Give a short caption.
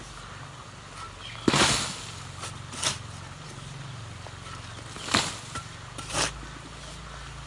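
Hand hoe chopping into red clay soil.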